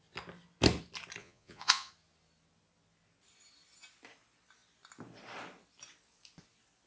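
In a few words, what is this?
container lid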